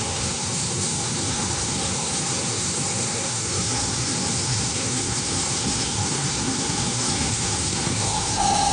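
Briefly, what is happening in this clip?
Waterfall pouring over rock into a river: a loud, steady rush of falling water.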